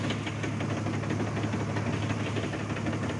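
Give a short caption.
Sonalika RX 60 tractor's diesel engine running steadily with a constant low drone while it pulls a straw reaper through wheat stubble, heard from the driver's seat.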